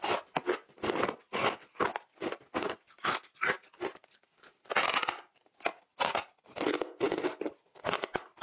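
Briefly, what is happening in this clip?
Matcha-dusted ice being bitten and chewed.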